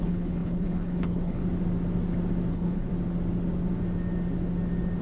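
Car idling, heard from inside the cabin: a steady low hum over an even rumble.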